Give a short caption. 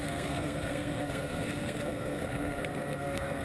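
Formula 1 tunnel race boat's two-stroke V6 outboard running flat out, heard on board over a heavy rush of wind and water.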